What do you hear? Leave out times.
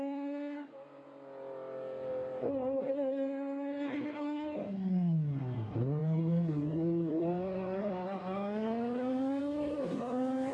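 Historic rally cars driven hard through tarmac hairpins one after another, among them a Fiat Uno and a Lancia Stratos. Their engines rev up and down through the gears.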